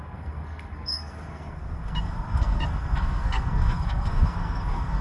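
Waterbirds on the lake giving a run of short, repeated calls, starting about one and a half seconds in, over a low rumble of wind on the microphone.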